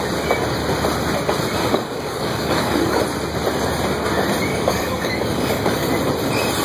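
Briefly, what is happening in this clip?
Freight train boxcars rolling past: a steady rumble and rattle of steel wheels on the rails, with scattered clicks as the wheels pass over the track.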